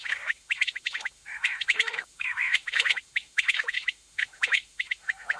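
Quail calling: quick clusters of short, sharp chirps mixed with rasping, chattering notes, repeated with only brief pauses.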